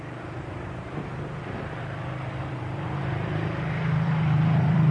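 Piston aero engine of a float-equipped racing seaplane droning steadily as it flies low over water, growing louder toward the end as it closes in.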